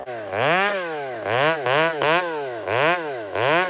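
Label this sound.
chainsaw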